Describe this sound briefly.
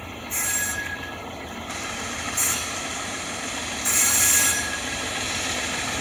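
ALCo RSD-16 diesel-electric locomotive with its 16-cylinder ALCo 251 engine, hauling an empty coal train and growing louder as it approaches.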